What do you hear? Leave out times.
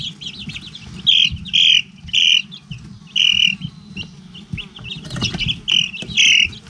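Young chicks, about three weeks old, peeping in short high chirps.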